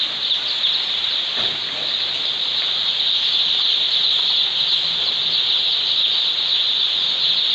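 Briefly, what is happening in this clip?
Thousands of day-old chicks peeping all at once.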